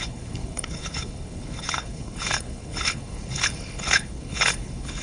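AndyMark Super Shifter gearbox running under its electric motor: a steady low hum with regular clicking from the gears, about two clicks a second, louder from about one and a half seconds in.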